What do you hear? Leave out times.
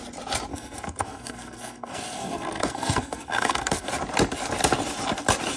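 A cardboard trading-card collection box being opened by hand.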